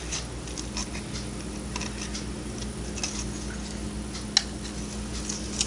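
Small, irregular scratches and clicks of a kitchen knife cutting and scraping glittery tape along the edge of a light switch cover, with a couple of sharper ticks near the end.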